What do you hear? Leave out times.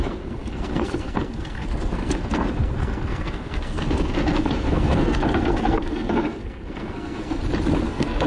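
Merida eOne-Sixty electric mountain bike ridden over rough trail: continuous tyre rumble with frequent knocks and rattles from the bike, and wind buffeting the microphone, rising and falling in surges.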